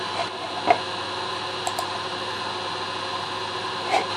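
A few light clicks and taps of small tools against a phone motherboard during cleaning, the sharpest about a second in and a cluster near the end, over a steady faint hiss.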